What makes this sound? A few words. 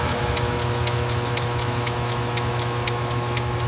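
fuel pump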